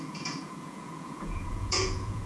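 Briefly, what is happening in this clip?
Metal pots, pans and lids being picked up, set down and moved about on an electric stovetop.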